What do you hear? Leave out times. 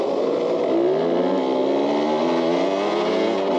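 KTM dirt bike engine under race throttle, its pitch rising and falling again and again as the rider rolls on and off the throttle and shifts, with the rush of riding over the track underneath.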